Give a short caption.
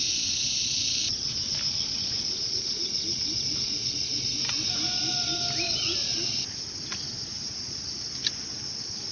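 A steady, high-pitched chorus of insects.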